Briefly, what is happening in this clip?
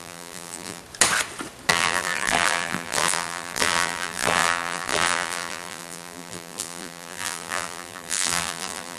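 Dry dead wood being broken by hand: a quick run of about seven sharp cracks and snaps.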